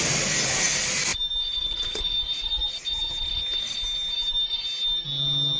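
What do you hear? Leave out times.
Disposable mask making machine running on a test cycle.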